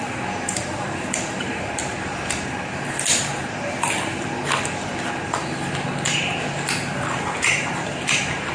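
Crunchy bites and close chewing of young ambarella (cóc) fruit dipped in chili salt: a sharp crunch a little past a third of the way in, then crisp chewing clicks about every two-thirds of a second.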